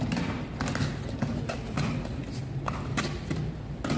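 Heavy cavalry boots stepping and stamping on stone paving as a file of troopers marches into line and halts, heard as about seven sharp, irregular knocks.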